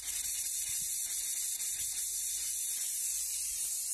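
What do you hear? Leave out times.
Homemade compressed-air evaporator washer spraying through its copper wand nozzle.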